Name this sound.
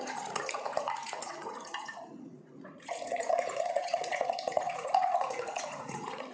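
pouring liquid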